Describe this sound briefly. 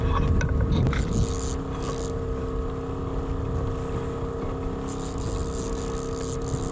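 Small outboard motor running at steady trolling speed, a constant hum, with water rushing along the hull of the inflatable boat.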